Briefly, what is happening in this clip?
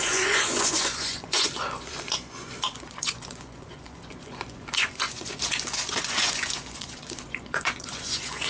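Close-miked eating of crispy fried chicken: irregular crunches of the batter between bites and stretches of chewing.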